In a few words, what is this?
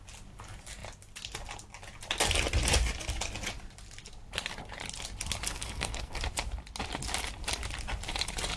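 plastic bag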